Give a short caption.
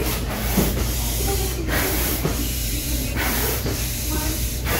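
Air pump inflating a vinyl inflatable kayak.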